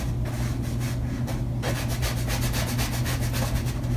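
Small paintbrush scrubbing and dabbing paint onto a stretched canvas: a run of quick, short scratchy strokes with a brief pause partway through, over a steady low hum.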